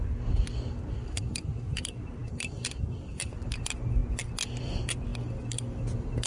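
BBBarfly butterfly knife (balisong) being flipped by hand: its handles and blade clack and click against each other in quick, irregular runs, over a low steady hum.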